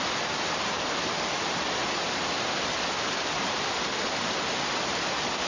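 Shallow river water rushing and splashing over rounded stones in a fast riffle: a steady, even rush.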